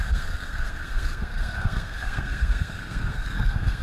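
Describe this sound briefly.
Wind buffeting a dog's collar-mounted action camera microphone: an irregular low rumble with small knocks over a steady hiss.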